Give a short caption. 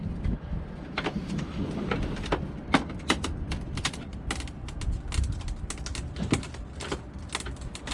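Hammer knocking a metal blade into the sealant seam around an old cockpit locker frame to cut and pry it loose.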